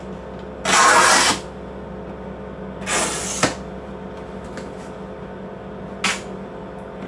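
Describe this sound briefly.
Cardboard printer box being opened and its packing handled: short bursts of cardboard scraping and rustling.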